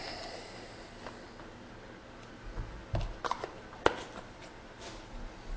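Hands opening a small hard card box and handling the cards: a soft click and a brief sliding rub as the lid comes off, then a few light clicks and taps as the cards are lifted out.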